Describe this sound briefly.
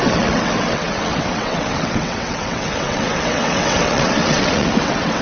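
Sea waves washing in over rocks at the foot of a stone ledge and breaking.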